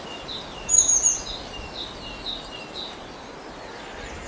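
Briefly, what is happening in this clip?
Small songbirds singing against a steady outdoor hiss.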